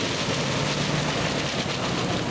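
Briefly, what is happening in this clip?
Hummer H1 engine running as the truck drives through a muddy off-road track, under a loud steady rushing noise.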